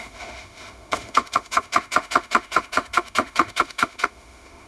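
Kitchen knife chopping on a cutting board in quick, even strokes, about six a second, starting about a second in and stopping near the end.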